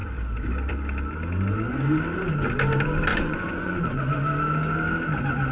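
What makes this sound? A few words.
rally car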